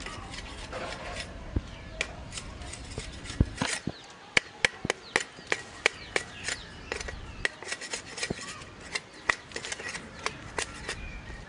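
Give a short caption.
Broad-bladed chopping knife scraping and shaving the rind off a sugarcane stalk, in quick irregular strokes of sharp clicks and rasping scrapes.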